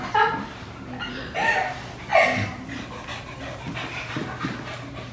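A dog panting, with a few short pitched cries about one and a half to two seconds in.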